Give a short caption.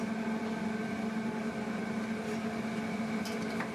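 Steady mechanical drone of restaurant kitchen equipment.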